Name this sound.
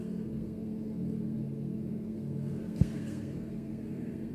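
hum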